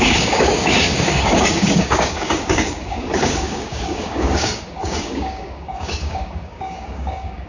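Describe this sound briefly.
Loaded Koki container wagons of a freight train rolling past at speed, wheels clattering over rail joints.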